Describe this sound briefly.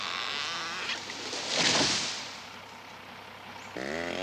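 A lodged tree being winched down by a skidder.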